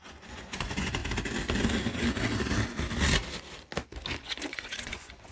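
Box cutter blade slicing along the packing tape on a cardboard box seam: a steady scraping rasp with cardboard rustling for a couple of seconds, then a few shorter scrapes and clicks near the end.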